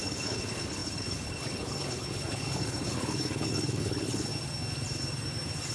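Low rumble of a passing vehicle engine, growing louder about three to four seconds in and easing off after, under a thin steady high-pitched whine.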